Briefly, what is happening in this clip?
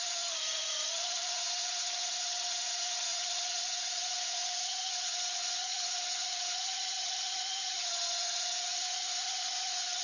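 Gerima SMA 40-P portable beveling machine's electric motor running under load while its milling head cuts a notch into the edge of a steel plate. It makes a steady high whine over a hiss of cutting, and the pitch dips slightly a few times as the load changes.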